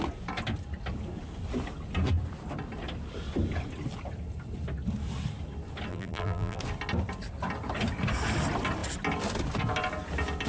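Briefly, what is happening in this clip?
Boat-deck sounds: a steady rumble of wind and water, with many scattered knocks and clicks on the deck.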